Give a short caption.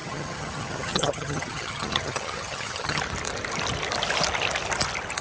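Shallow stream rushing and splashing over rocks, a steady wash of water with small splashes throughout.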